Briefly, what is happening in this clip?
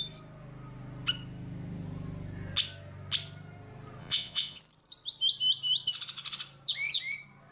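Hill blue flycatcher (tledekan gunung) singing.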